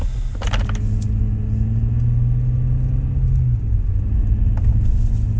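BMW 7 Series driving, heard inside the cabin: a steady low engine and road drone, with a few short clicks about half a second in. The car is running with a drivetrain fault warning up.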